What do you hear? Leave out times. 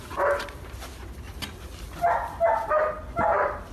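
Large shepherd-type dog barking at its handler.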